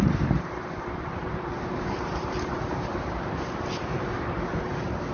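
Steady outdoor street noise of traffic with wind on the phone's microphone, starting with a short, louder gust of wind rumble in the first half-second, then an even hiss with a faint steady hum.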